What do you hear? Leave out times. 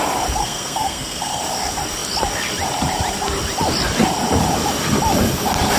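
Distant impala alarm calls: a faint run of short, repeated calls over quiet evening bush.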